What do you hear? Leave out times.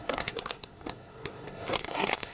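Shiny plastic blind bag crinkling and crackling in irregular bursts as hands squeeze and twist it, working at the tough packaging to open it.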